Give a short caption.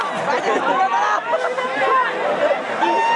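Loud crowd of many people talking and calling out at once, a continuous dense chatter with no single voice standing out.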